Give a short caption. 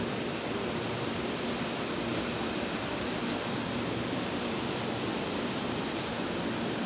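Steady rushing noise with a faint low hum running under it, unchanging throughout.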